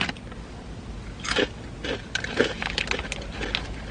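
Mouth crunching on Kurkure Masala Munch, crisp corn-based puffed snack sticks, as they are bitten and chewed: a sharp crunch about one and a half seconds in, a few softer crunches after it, and another sharp one near the end.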